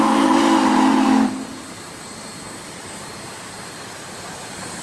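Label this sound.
steam whistle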